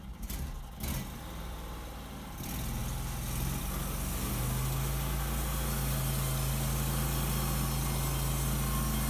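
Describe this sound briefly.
Norwood LumberMate Pro MX34 bandsaw sawmill running.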